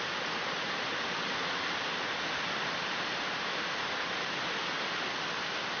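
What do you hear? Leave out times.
Heavy rain pouring down in a steady, loud rush.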